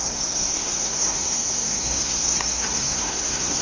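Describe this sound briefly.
Insects calling in a steady, unbroken high-pitched chorus.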